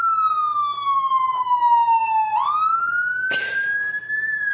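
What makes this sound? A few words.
siren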